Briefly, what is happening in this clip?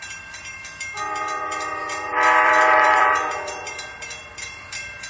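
Amtrak diesel locomotive's horn sounding three blasts as the train approaches a grade crossing.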